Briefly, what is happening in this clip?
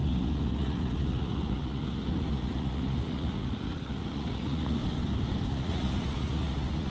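Wind buffeting the microphone over steady ocean surf washing against a rocky shore.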